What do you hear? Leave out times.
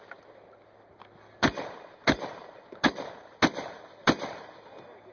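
Shotgun fire.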